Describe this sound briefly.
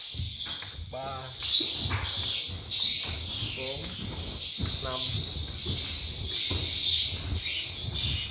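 Recorded swiftlet calls played through horn tweeters.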